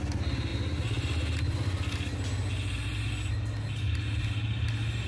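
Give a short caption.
Small electric motors and gearboxes of a radio-controlled toy excavator running as it raises its boom and arm: a steady low buzz with a higher whine over it.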